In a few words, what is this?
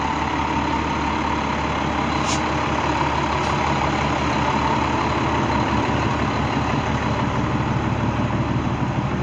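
fire truck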